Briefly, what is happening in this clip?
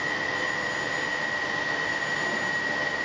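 Steady drone of chemical plant machinery, with motors, pumps and fans running, and a constant high-pitched whine over it.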